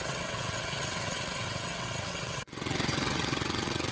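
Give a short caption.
Two power tillers' engines running steadily with an even low chugging beat while the tillers cultivate soil between crop rows.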